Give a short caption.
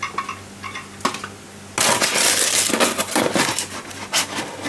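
White paper packing rustling and crinkling as it is pulled out of a small cardboard box, with the box handled by hand.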